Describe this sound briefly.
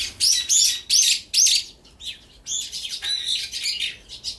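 Small songbirds chirping and chattering.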